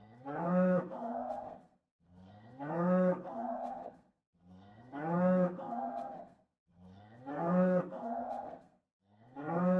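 Cow mooing five times, the same moo repeated about every two and a half seconds, each rising in pitch and then held.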